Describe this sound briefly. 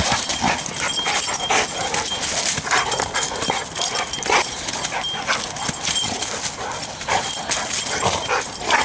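Two dogs play-fighting, giving short vocal sounds amid scuffling of paws and bodies in wet leaves.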